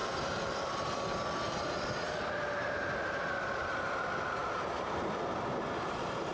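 Wind rushing over the microphone on an electric dirt bike moving at speed, with the 72V Sur-Ron's electric motor whining underneath as two steady tones that drift slowly in pitch.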